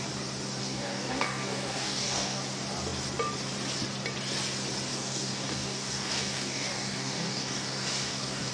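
Chicken pieces frying in oil and onion-tomato masala in a pot, sizzling steadily while being stirred and turned with a wooden spoon, the hiss swelling with each stir. A steady low hum runs underneath.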